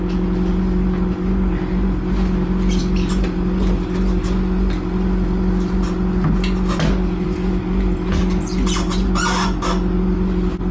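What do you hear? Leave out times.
Scattered knocks and clanks of metal parts being handled as a snowmobile's rail suspension is worked into its track.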